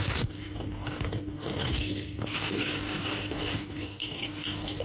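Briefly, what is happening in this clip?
Handling noise from a plastic toy RC car and its packaging: a few sharp knocks and clacks with rustling and crinkling of plastic wrapping in between, over a faint steady hum.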